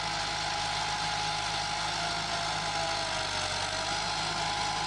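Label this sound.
tractor engine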